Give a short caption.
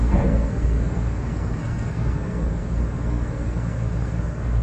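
Car ferry's engines running with a steady low, throbbing drone as its propellers churn the water into wash.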